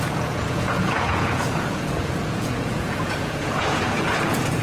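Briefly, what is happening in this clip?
Diesel engines of excavators demolishing buildings, running with a steady low hum.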